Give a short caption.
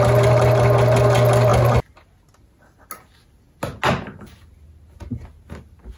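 Electric sewing machine stitching in stop-start runs.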